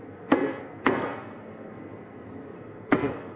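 Stainless steel milk pitcher knocked down on a steel surface four times, in two pairs, each knock ringing briefly: tapping out the air bubbles in freshly steamed milk foam.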